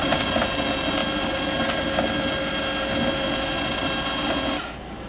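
The small electric motor of a homemade trommel mechanism runs steadily, then stops with a click about five seconds in.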